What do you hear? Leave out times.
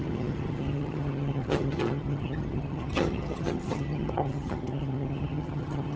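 Steady low rumble and hum of a Metro light-rail train standing at the platform.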